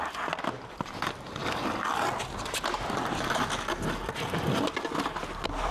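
Skateboard wheels rolling over rough concrete, with several sharp clacks as the board's tail and wheels strike the ground during tricks.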